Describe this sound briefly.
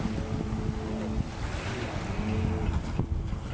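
Jet ski engine running on the water, its pitch rising and falling with the throttle, over waves and heavy wind noise on the microphone.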